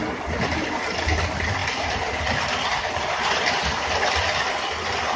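HO-scale model trains running on the layout's sectional track: a steady whirr of the locomotive motors and the wheels rolling on the rails.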